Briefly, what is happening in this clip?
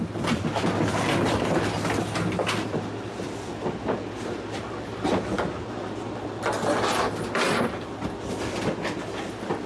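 A dog barking in a kennel.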